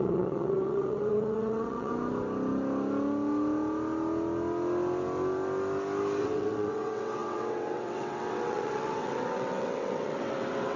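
Ford Coyote 5.0 V8 with long-tube headers, a GT350 intake manifold and a Corsa Extreme cat-back exhaust, making a wide-open-throttle pull in third gear. The engine note climbs steadily through the revs toward an 8,000 RPM redline, heard from inside the cabin.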